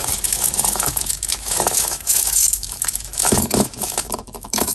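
Hands rummaging through a heap of costume jewellery: beads, chains and metal pieces click, clatter and rustle against one another in quick, irregular clicks.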